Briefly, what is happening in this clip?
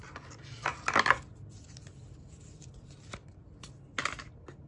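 Hands handling a stylus pen's cardboard box and paper packaging.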